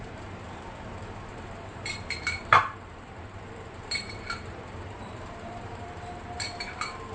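Scattered light clinks of glass as a glass jar of pizza sauce and a glass baking dish are handled while the sauce is spread over fries; the loudest clink comes about two and a half seconds in.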